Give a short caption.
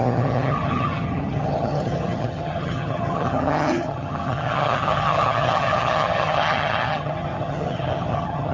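Drift cars' engines running hard with tyre noise.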